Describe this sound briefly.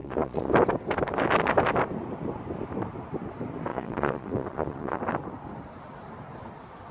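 Wind buffeting the microphone in uneven gusts over a steady rumble.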